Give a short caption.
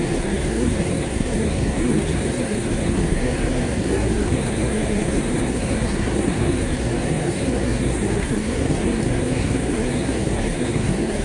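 Steady rushing of water pouring over a river weir and sluice spillway, a constant even noise without a break.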